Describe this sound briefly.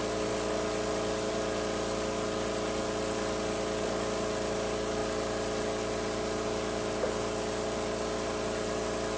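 Titan AirCoat air-assisted airless sprayer running with a steady motor hum.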